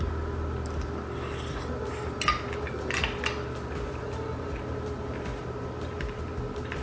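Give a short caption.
A few faint clinks of a utensil against a clear plastic container of fruit and ice, over a steady low hum.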